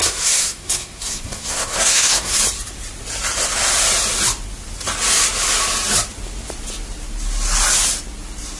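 Paint brush bristles sweeping dust and grit across a stair tread in a series of short, irregular brushing strokes. A softer, steadier brushing hiss follows near the end.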